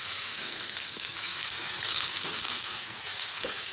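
Rashers of bacon frying in a hot griddle pan: a steady sizzling hiss with small crackles.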